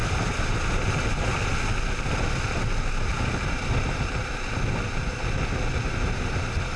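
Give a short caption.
Kawasaki motorcycle riding on a gravel road: steady wind rush on the microphone over the engine and tyre noise.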